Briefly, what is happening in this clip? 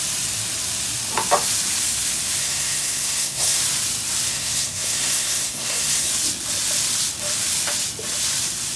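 Diced king oyster mushrooms and capsicum sizzling in oil in a non-stick frying pan, a steady hiss. Several bouts of sharp clicks and clatter as a metal spoon stirs the pieces and the pan is tossed.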